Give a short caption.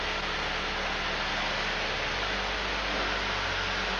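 Steady drone of the Van's RV-10's piston engine and propeller in the climb, with the propeller pulled back to 2500 rpm, mixed with rushing airflow. It holds at a constant level throughout.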